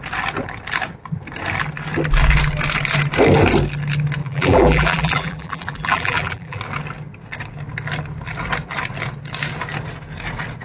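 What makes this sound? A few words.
plastic packaging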